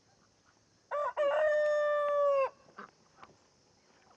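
Rooster crowing once, about a second in: a short rising note, then a long held note of about a second and a half that drops away at the end.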